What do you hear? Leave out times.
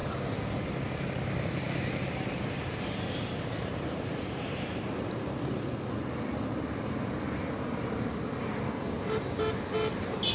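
Steady rumble of road traffic from passing motorcycles, buses and cars.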